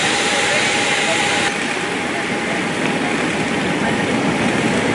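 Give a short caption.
Steady jet noise from a Boeing 737 standing on the apron: a broad rushing hiss with a thin steady whine.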